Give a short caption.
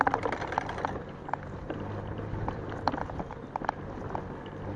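Homebuilt 52-volt electric mountain bike riding along a rough gravel forest track: the tyres crunch over the stones.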